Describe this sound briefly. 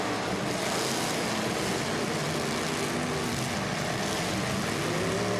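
Several demolition derby car engines revving hard at once, their pitches rising and falling over one another without a break, as the cars push against each other with tyres spinning in the mud.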